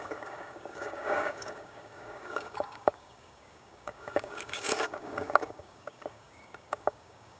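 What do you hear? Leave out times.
Twigs and pine branches scraping and snapping against a shotgun and its barrel-mounted camera as the gun is moved through brush, with crackles of dry leaves. It comes in irregular bursts of rustling and sharp clicks.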